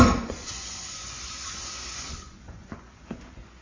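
A saucepan set down with a clunk, then tap water running into it for about two seconds and shut off suddenly. A few light knocks follow.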